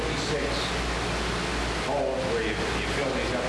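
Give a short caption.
Men's voices talking, faint and indistinct, over a steady hiss and a low hum.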